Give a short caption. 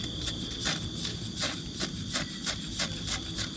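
Crickets chirping: a steady high trill, with a dense run of short sharp clicks over a low background rumble.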